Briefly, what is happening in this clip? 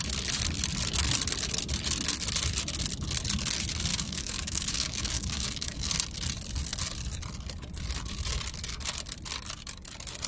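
Rain striking the windshield and roof of a moving vehicle as dense, irregular ticks, over a low road rumble, heard inside the cabin.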